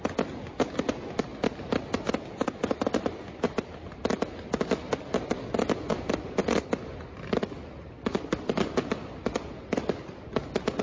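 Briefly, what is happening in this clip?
Aerial fireworks going off in a dense barrage.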